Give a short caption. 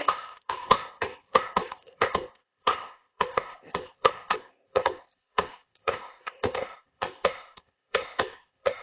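A hand tool striking an upright wooden shelter post again and again: a few blows, a short pause.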